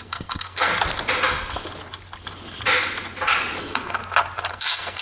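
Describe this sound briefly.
Hand ratchet wrench clicking as the retaining bolt of an ignition coil pack is run down.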